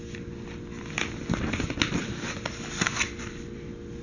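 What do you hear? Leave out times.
A newspaper being handled with the hands: scattered light taps and soft rustles of newsprint.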